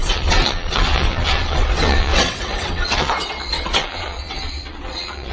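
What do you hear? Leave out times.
Irregular clicks and rattles over a low rumble as an apartment shakes in an earthquake.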